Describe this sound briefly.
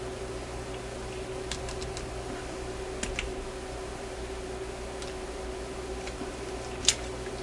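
A few sharp, scattered clicks and ticks from a pair of metal pliers or wire strippers gripping and working a wire.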